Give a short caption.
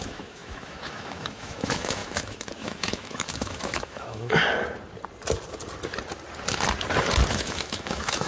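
Footsteps crunching through dry leaf litter and snapping twigs in scrubby bush, with brush rustling against clothing.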